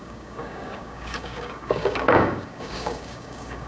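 A few light clicks and knocks of small hard parts being handled on a workbench, with one sharper clack a little over two seconds in.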